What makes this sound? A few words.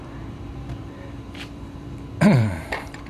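voice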